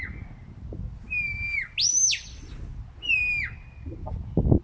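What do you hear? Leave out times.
Sheepdog handler's whistle commands.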